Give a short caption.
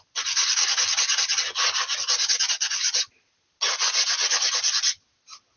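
Felt-tip marker scribbling back and forth on sketchbook paper, colouring in an area with rapid strokes. It comes in four spells with short breaks between.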